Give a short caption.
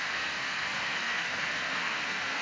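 Ocean surf breaking and washing up the beach: a steady, even rushing noise.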